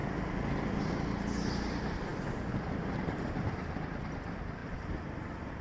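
Go-kart driving at speed, heard from on board: a steady, loud noise of the kart's drive and its tyres on the smooth floor, easing slightly toward the end.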